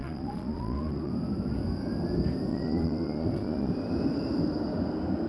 Sound effects > Vehicles
A tram is passing by and speeding up. Recorded in Tampere with a samsung phone.